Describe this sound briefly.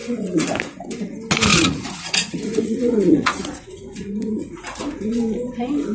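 Mundian fancy pigeons cooing over and over in a cage, in low wavering calls.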